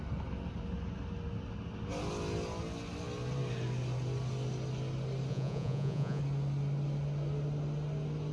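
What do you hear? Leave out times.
Dodge V8 engine droning at highway speed, heard from inside the cabin, its pitch creeping slowly upward as the car gains speed.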